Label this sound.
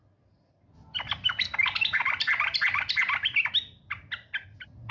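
bulbul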